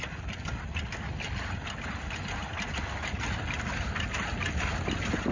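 Farm tractor engine running steadily as the tractor drives through shallow seawater towing a clam-dredging rig, with irregular splashing and sloshing of water around the wheels and rig that grows louder, and a heavier splash near the end.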